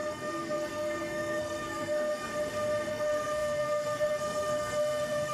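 Intermodal container freight train hauled by an electric locomotive passing close by, its wagons rolling past with a rumble. A steady high-pitched tone with overtones is held throughout, and a lower tone stops about two seconds in.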